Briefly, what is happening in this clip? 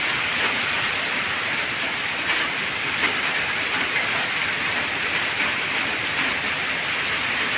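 Steady rain falling: a continuous even hiss with occasional sharper ticks of single drops.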